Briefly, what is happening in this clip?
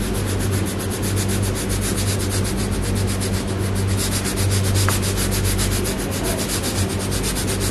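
Colored pencil scratching rapidly back and forth on paper as it shades in an area of a coloring page, in a continuous stream of quick strokes over a steady low hum.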